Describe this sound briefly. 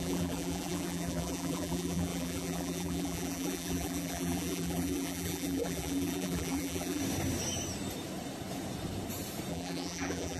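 Veneer peeling and stacking line machinery running.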